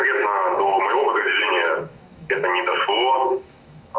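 Only speech: a man answering in Russian over a telephone line. His voice sounds thin and narrow, with two short pauses.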